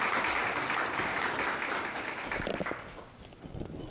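Audience applauding, dying away about three seconds in, with a brief knock near the end.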